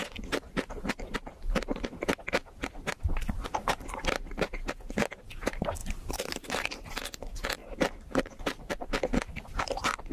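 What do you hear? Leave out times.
Close-miked eating: a chocolate-coated ice cream bar's thin pink shell cracks and crunches under repeated bites and chewing, in a dense run of irregular crackles.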